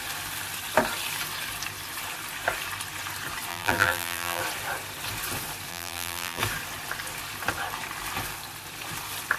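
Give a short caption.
Lamb pieces sizzling in hot oil in a frying pan while being browned with ginger-garlic paste and cumin, stirred with a spatula that scrapes and knocks against the pan now and then.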